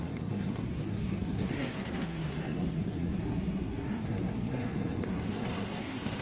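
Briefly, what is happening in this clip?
A column of motorcycles running and revving, several engines at once, their pitches rising and falling over and over as bikes accelerate and pass.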